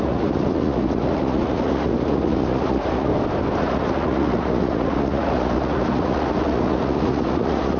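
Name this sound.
car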